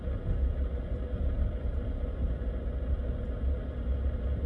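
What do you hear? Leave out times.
Pickup truck driving slowly, a steady low rumble of engine and tyres heard from inside the cab, under an even hiss and hum from the Yaesu FT-857D HF radio's speaker as it listens for power-line noise.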